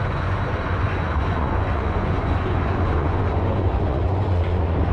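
Big Thunder Mountain Railroad mine-train roller coaster running on its track, heard from a seat on board: a loud, steady rumble and rattle of the cars and wheels.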